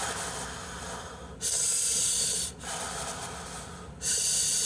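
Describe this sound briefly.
Breathy blowing on a clump of hot ramen noodles held up on chopsticks, to cool them.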